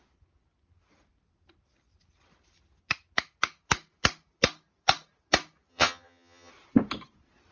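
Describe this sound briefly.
About nine sharp hammer taps on a socket, driving it down onto a crankshaft pulley bolt of a BMW N54 engine.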